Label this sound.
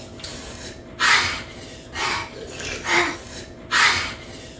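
breathing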